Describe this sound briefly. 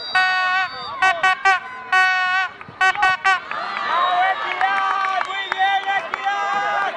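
A horn blown over and over in short, irregular toots, every one on the same note.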